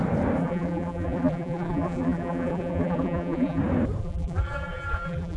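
A steady murmur of voices in the open air that drops away about three and a half seconds in. It is followed by a single held, pitched call lasting under a second.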